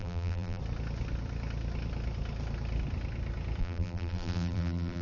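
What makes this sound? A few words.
tractor engine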